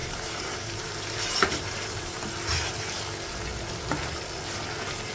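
Thick ground masala paste sizzling in oil in a non-stick kadhai as a spatula stirs and spreads it, with a few light knocks of the spatula against the pan. The oil is beginning to separate from the paste: the masala is nearly cooked through.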